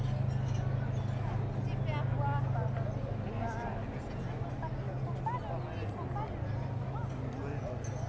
Rethymno, Crete, old harbour soundscape
Rethymno, Greece, 29 April 2019